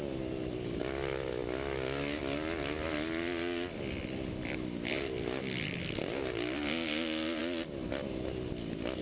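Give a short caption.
Pit bike engine revving hard during a motocross lap, heard from a helmet camera. Its pitch climbs and drops again and again as the rider opens and closes the throttle.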